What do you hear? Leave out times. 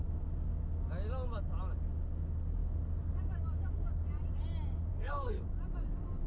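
A car cruising steadily on a smooth asphalt highway: a constant low drone of engine and tyre noise, heard from inside the car. Brief snatches of voices come and go over it.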